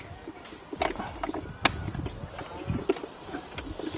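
Multi-pin wiring-loom connector being pushed onto an engine control unit: a few sharp plastic clicks and knocks as it is seated, the sharpest near the middle, over light handling noise.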